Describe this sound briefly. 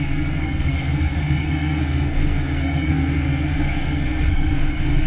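Takeuchi TB175 excavator's diesel engine running steadily under hydraulic load, heard from inside the cab as the arm and tilting bucket work.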